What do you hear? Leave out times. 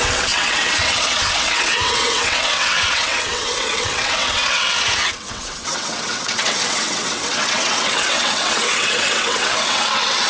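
A hammer taps a steel kitchen-knife blade in two quick runs of ringing strikes, straightening it so it lies true. After a quieter stretch of light scraping.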